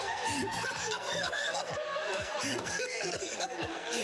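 Several people laughing together, with stray half-words among the laughter.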